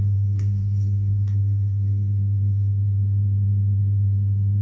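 A steady, low electrical hum on one pitch, with two faint clicks in the first couple of seconds.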